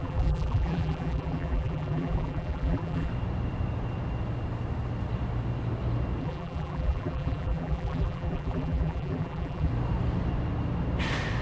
Liugongjun Park, Taipei City - in the Park
in the park, Hot weather, Bird calls, Construction noise
Zoom H2n MS+XY
Taipei City, Taiwan